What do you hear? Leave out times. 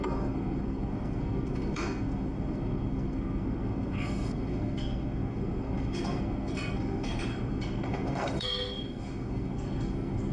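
Metal clinks and taps of a pipe wrench and threaded fittings as the air line is refitted to a sprinkler dry-system air compressor.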